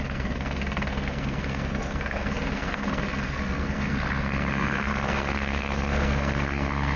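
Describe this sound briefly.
AS350 Écureuil-type single-turbine helicopter lifting off and flying close overhead: a steady rotor and engine drone that grows louder, with a sweeping, phasing sound as it passes nearest.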